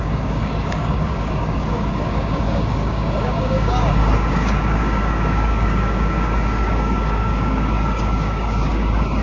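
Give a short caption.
A fire engine's motor running steadily.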